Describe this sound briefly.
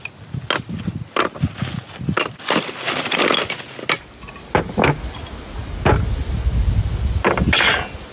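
Salvaged wooden boards knocked together and set down on a wooden table.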